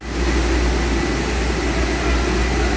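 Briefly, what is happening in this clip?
Machinery of a frozen French fries production line running.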